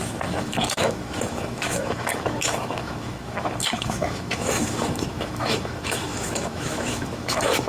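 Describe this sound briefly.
Close-up mouth sounds of a person eating rice and beef kaldereta by hand: wet chewing and sharp lip smacks, coming irregularly.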